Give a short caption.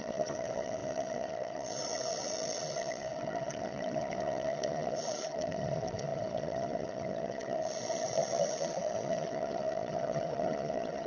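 Underwater sound picked up by a camera in its housing: a steady muffled rush of water.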